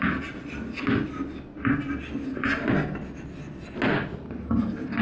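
Chalk writing on a blackboard: a string of short, sharp taps and scrapes, one with each letter stroke, irregularly spaced.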